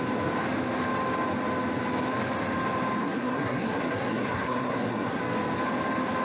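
Air-resistance rowing machine's fan flywheel whirring steadily as it is rowed, with a steady hum in it.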